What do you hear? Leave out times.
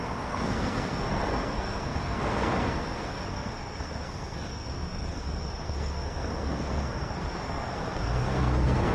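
Steady rush of road traffic passing close by on a bridge roadway, swelling again and again as single vehicles go by.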